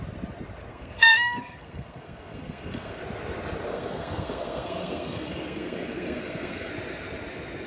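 An electric locomotive gives one short, loud horn toot about a second in. It then runs past with steady wheel-on-rail rumble that swells as it draws level.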